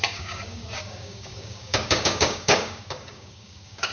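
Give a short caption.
A metal spoon knocking and scraping against an opened can of refried beans as the beans are spooned into a hot pan.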